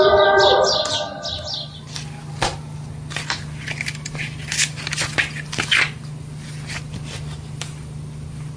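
A siren-like sound with several held tones and fast high chirps fades out over the first two seconds. Then the paper pages and wire spiral of a spiral-bound notebook rustle and click as it is opened and leafed through, over a faint low hum.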